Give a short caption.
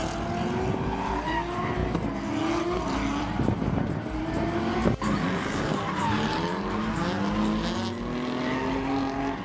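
Drift cars' engines revving hard, rising and falling in pitch, with tyres squealing and skidding as they slide in tandem.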